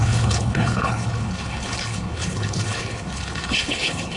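Haddock patty mixture of fish, egg, coconut and breadcrumbs being stirred and folded in a bowl, with a few light clicks of the utensil against the bowl. A low hum fades about three seconds in.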